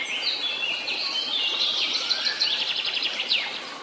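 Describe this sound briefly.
Birds chirping and singing in a busy chorus of quick high notes, with a few short rising whistles, over a steady background hiss. The chorus comes in two long spells.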